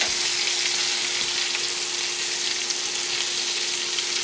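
Potato cakes frying in hot oil in a cast-iron skillet: a steady sizzle, with a few faint knocks of the spatula against the pan as the cakes are turned.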